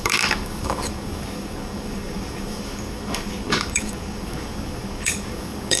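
A handful of short, sharp clicks and taps from small repair tools and the phone's frame being handled. They come as a small cluster at the start, then single clicks spaced a second or more apart, the sharpest about five seconds in, over a quiet room.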